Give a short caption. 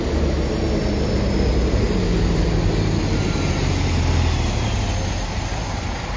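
Heavy diesel engine of a low-loader recovery truck carrying a coach, running steadily among street traffic.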